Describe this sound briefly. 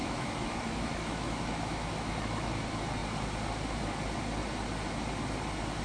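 Cessna 172 Skyhawk's piston engine and propeller droning steadily in cruise, heard from inside the cockpit with the rush of air over the cabin.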